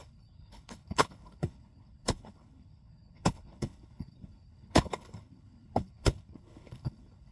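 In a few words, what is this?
knocking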